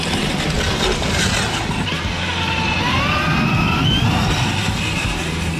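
Electric motor and gearbox of a scale RC crawler truck whining as it drives, the whine rising in pitch about halfway through.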